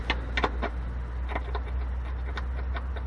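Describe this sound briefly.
Light, irregular metallic clicks and taps of a socket being fitted onto a bolt head to test its size, over a steady low hum.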